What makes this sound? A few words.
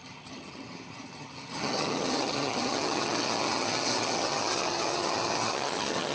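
race car engine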